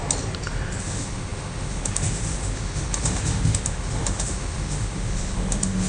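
Computer keyboard keys being typed in irregular, scattered clicks, over a low steady hum.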